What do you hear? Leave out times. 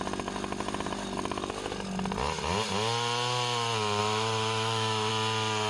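Stihl 009 36cc two-stroke top-handle chainsaw revving and cutting a log, its engine pitch dipping and rising as the chain bites.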